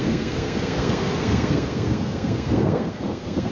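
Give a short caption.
Ocean surf breaking and washing up a sandy beach, with heavy wind rumble on the microphone.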